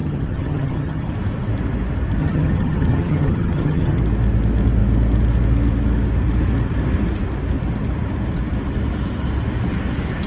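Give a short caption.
Truck engine and road rumble heard from inside the cab while driving along a dual carriageway, swelling and easing slowly with speed.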